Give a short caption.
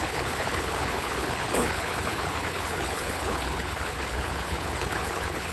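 Heavy rain falling steadily, an even hiss with scattered drop patter.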